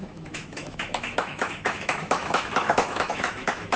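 A small audience clapping by hand: irregular, overlapping claps that begin about half a second in and quickly thicken into steady applause.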